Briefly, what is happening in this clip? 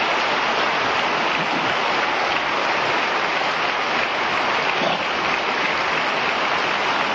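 Audience applauding steadily and without a break.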